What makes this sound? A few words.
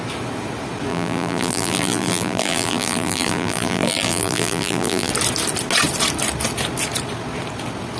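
spoon in bowl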